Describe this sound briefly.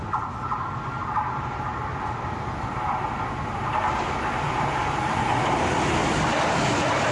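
A coupled E6 Komachi and E5 Hayabusa shinkansen train passing a station platform at speed.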